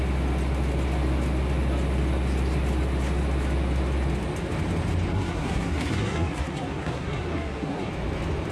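Scania N230UD double-decker bus running, heard from inside on the upper deck: a steady low engine hum that shifts about four seconds in, a brief swell of noise around six seconds, then slightly quieter running.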